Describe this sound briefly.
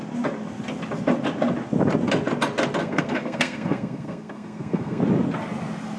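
Compact excavator's diesel engine running with a steady hum.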